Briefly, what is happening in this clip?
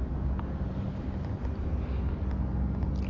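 Steady low mechanical hum of an indoor air-handling system.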